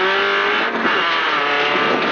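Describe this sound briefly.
Renault Clio 1600 rally car's engine, heard from inside the cabin, pulling hard at high revs with its pitch rising.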